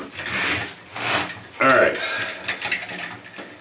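Hands handling wires and a pair of wire cutters inside a sheet-metal fluorescent light fixture: short rustles early on, then a few light metallic clicks, with a brief spoken "All right" about two seconds in.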